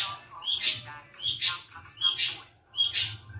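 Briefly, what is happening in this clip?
Caged long-tailed shrike (cendet) singing.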